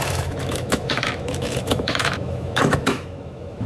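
Plastic snack pouches crinkling and clicking as they are handled and set into a wooden tray, with sharp crackles about one, two and three seconds in.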